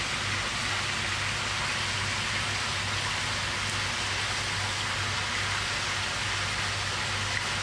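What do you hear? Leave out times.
Steady rushing water noise, unchanging throughout, with a low hum underneath.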